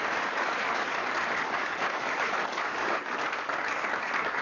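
Roomful of wedding guests applauding, dense steady clapping in response to a thank-you in the groom's speech.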